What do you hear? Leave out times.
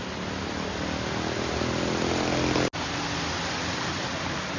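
Heavy rain falling steadily on a flooded street, a dense even hiss.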